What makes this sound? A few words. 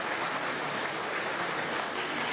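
applause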